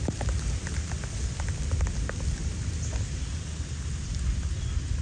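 Steady rain falling on wet grass, with scattered sharp ticks of drops striking close by.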